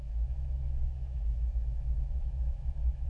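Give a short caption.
Off-road 4x4 driving slowly along a rough dirt trail.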